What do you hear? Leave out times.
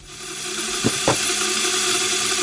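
Metal workshop sounds: first a run of sharp taps and knocks.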